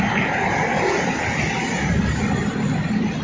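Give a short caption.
Car driving along a concrete road: a steady drone of engine and road noise heard inside the cabin.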